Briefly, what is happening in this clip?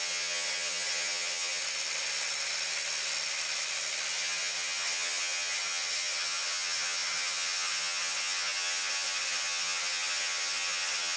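SDS rotary hammer drilling into a concrete block, running steadily under load with no pause.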